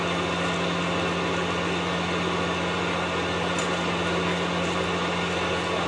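A large diesel truck engine running steadily, a constant low hum under an even rushing noise.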